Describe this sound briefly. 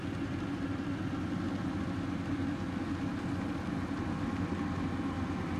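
Yanmar YH850 rice combine harvester's diesel engine and machinery running steadily.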